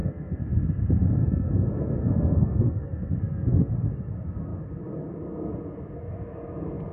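Airbus A319-114 airliner passing overhead: a low jet rumble, loudest about one to four seconds in and then fading, with a steady whistle above it from the fuel over-pressure protector (FOPP) vents under the wings, the whistle typical of Airbus A320-family jets.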